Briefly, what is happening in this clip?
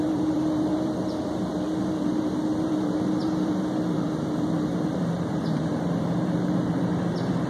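A distant airplane flying over, a steady low drone whose pitch slowly falls.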